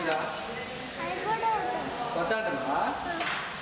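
A young child's voice making short rising and falling vocal sounds over a steady hiss of background noise.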